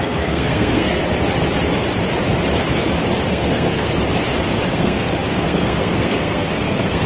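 Steady rushing of a waterfall: an even, unbroken noise of falling water.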